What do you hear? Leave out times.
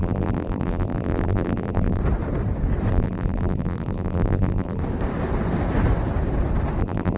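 Wind buffeting the microphone of a camera on a moving road bike: a loud, steady, low rumble with a hiss over it.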